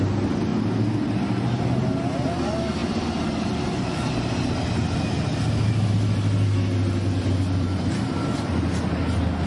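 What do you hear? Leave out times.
Street traffic.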